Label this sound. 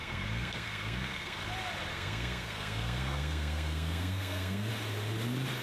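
4x4 engine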